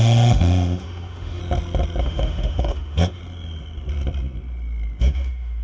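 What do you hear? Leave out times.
BMW engine and exhaust under hard acceleration through the dual-clutch transmission, heard from the rear of the car. The revs climb in each gear and drop sharply at every upshift, in quick runs of three or four shifts, with the shifts a little bit more audible on the retuned shift settings.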